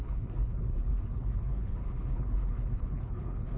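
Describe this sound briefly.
Steady low rumble of a car being driven on a city street: engine and road noise.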